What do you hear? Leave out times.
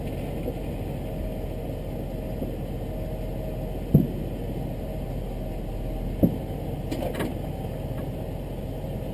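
Hummer H3T Alpha's V8 running low as the truck crawls over a rocky gravel trail, its tyres crunching and stones clicking and popping under them.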